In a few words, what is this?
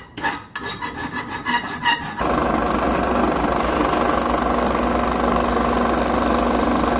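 file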